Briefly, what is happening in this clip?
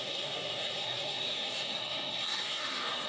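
Table saw running steadily, its blade tilted to 30 degrees and set barely above the table, as a wooden piece is run back and forth across it to clean up a rabbet. The blade cuts the wood in several short scraping passes.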